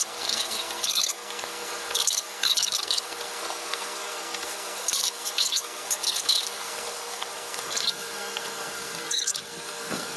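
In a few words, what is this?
windshield wiper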